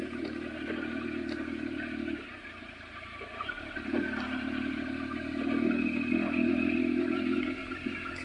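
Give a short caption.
Triumph Tiger adventure motorcycle's three-cylinder engine running at low revs as the heavy bike crawls down a rough, rocky dirt road, with scattered clatter from stones and the bike.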